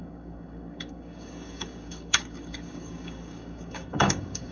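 Steady low hum of a laboratory biosafety cabinet's fan, with a single sharp click about two seconds in and a short clatter of a hand pipette being handled and set down near the end.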